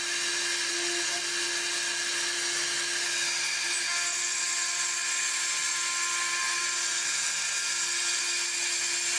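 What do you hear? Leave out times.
Industrial machine running steadily: a high-speed motor whine over a constant hiss, its tone changing slightly a few times.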